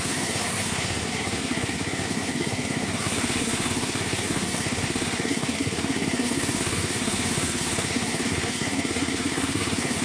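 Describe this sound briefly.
Large sawmill band saw running with a steady machine hum.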